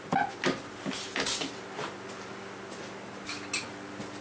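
Scattered light knocks and clicks of hand tools being handled and set down on a plywood cabinet panel, the sharpest just after the start, over a faint steady hum.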